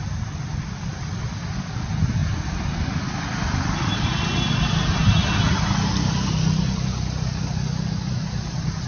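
Steady low rumble of outdoor background noise, with a brief faint high-pitched tone about halfway through.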